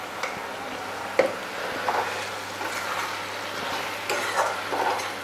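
Masala sizzling and bubbling in a kadhai while a metal spatula stirs and scrapes it against the pan. There is a sharp knock of the spatula about a second in.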